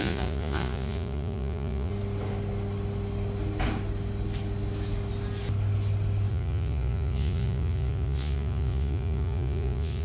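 Steady electrical hum of shop kitchen equipment, stepping up a little louder past halfway, with a sharp knock right at the start and another about four seconds in.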